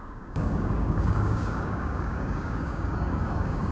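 Car driving along a road, its steady engine and road rumble heard from inside the cabin; about half a second in it steps up abruptly to a louder, fuller rumble.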